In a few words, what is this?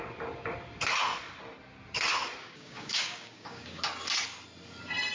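air punch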